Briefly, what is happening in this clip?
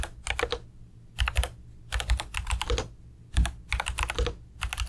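Typing on an Aiguox GK83 custom mechanical keyboard fitted with Akko Jelly Blue switches and GMK-clone keycaps: rapid runs of key clacks in bursts, with short pauses between them.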